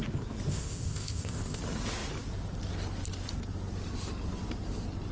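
Wind buffeting the microphone over water lapping on a kayak, with a steady low rumble. A few sharp clicks or knocks stand out, about a third of half a second in, about a second in, and about three seconds in.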